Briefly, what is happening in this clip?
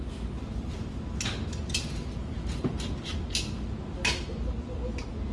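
Irregular metal clicks and clinks of a steel ball-bearing drawer slide rail being handled and fitted against a steel rack-mount chassis, with a few brief sliding rasps.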